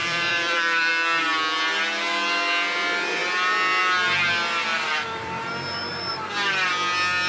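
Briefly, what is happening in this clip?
Hollow-chisel mortising machine cutting into a wooden beam.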